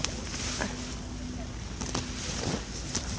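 A steady, low engine hum from a distant motor. Over it come a few short, sharp snaps and rustles as hands work in the trellised vines, picking.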